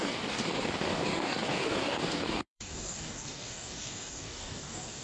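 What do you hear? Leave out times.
Heavy downpour: a steady, dense hiss of rain.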